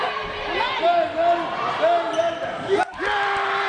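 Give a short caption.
Spectators and players shouting, yelling and cheering in an echoing school gymnasium during a volleyball rally, with sharp knocks of the ball being played. The cheering is for the match-winning point.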